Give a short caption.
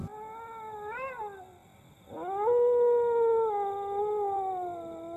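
A dog howling.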